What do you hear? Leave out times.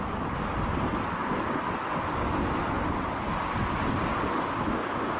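Steady road-traffic noise, an even roar with no distinct pass-by or other event standing out.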